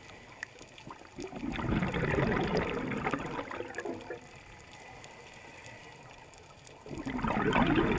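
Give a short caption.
Scuba diver's breathing through a regulator, heard underwater.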